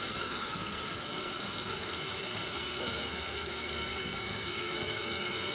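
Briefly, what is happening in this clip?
Steady low hiss of a covered kadai of chaya leaves steaming over a low gas flame.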